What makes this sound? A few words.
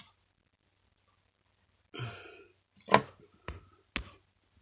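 sigh and mouse clicks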